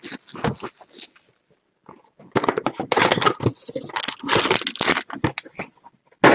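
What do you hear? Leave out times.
Cardboard trading-card box being torn open and handled by hand: irregular bursts of ripping and rustling packaging.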